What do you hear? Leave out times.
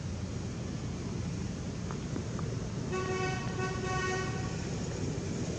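Steady low traffic rumble.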